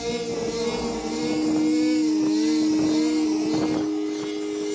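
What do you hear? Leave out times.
Small four-stroke engine of a walk-behind paddy reaper running steadily, its pitch wavering up and down at times.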